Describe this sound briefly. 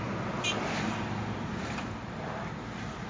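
Steady road-traffic noise heard from inside a car in slow, congested traffic, with passing buses and cars.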